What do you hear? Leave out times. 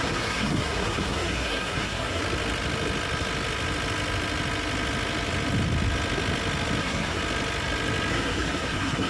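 IHI mini excavator's diesel engine running steadily while the machine works.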